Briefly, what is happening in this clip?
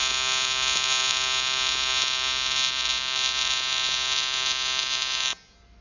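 AC TIG welding arc on aluminium at a fixed 100 amps set with a trigger switch: a steady electric buzz.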